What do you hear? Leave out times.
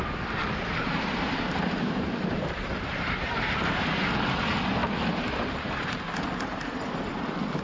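Wooden roller coaster train running on its wooden track: a loud, steady rumble of wheels on the rails.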